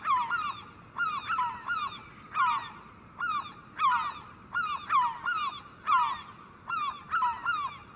Arcole Brindeau, Le Havre, France - The gulls
We are staying here since a few time. Some gulls are very angry because the trash is not accessible. Birds complain.